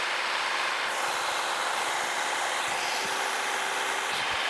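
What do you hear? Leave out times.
A Wells-Index vertical milling machine running an end mill down into a steel part to cut a slot.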